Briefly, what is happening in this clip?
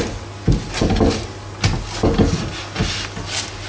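Hands kneading a lump of homemade cold porcelain paste on a greased glass plate: irregular soft slaps and knocks as the still slightly sticky paste is pressed and turned against the glass.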